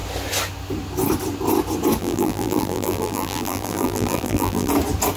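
Scissors snipping through fabric along a pinned line: a quick, even run of crisp cuts, about four a second, starting about a second in.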